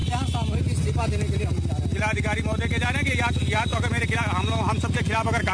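A motor vehicle engine running close by with a low, fast, even throb, with men's voices talking over it.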